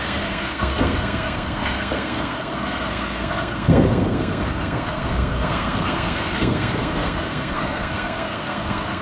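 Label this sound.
wind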